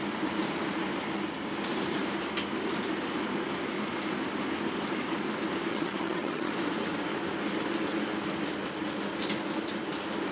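Four K'NEX motors driving a plastic gear train, running steadily under load with a constant hum and rattle. A single sharp click comes about a third of the way in, and a quick run of sharp clicks near the end. The drive is straining against the heavy sliding arm carriage, which the builder finds is too much for even four motors to move.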